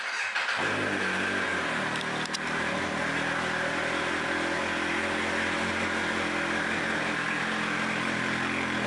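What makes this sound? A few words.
motorcycle engine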